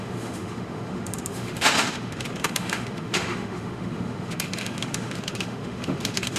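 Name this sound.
computer keyboard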